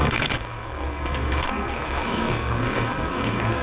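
A steady low hum with faint hiss above it, a few soft clicks in the first half second, and one more click a little before the middle.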